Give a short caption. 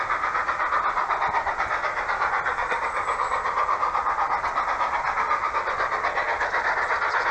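GWR Manor class 4-6-0 steam locomotive 7828 Odney Manor working hard, its two-cylinder exhaust beating in an even rhythm that grows louder as it approaches.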